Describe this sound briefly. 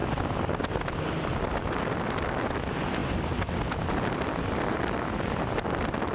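Porsche 911 at speed on an autocross course: a steady wind rush over the microphone, with the car's engine and road noise under it.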